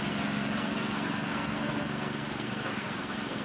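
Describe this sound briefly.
Small petrol engine of a 7¼-inch gauge miniature railway locomotive running steadily with an even low hum.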